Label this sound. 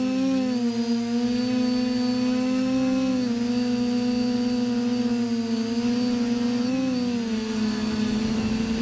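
quadcopter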